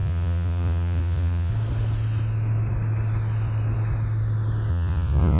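Motorcycle cruising on an open road: wind rushing over the microphone with a steady low engine drone underneath. A brief louder rush of noise comes near the end.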